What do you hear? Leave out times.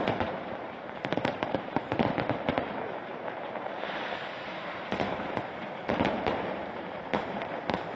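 Fireworks display.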